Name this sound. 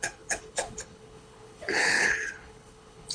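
breathing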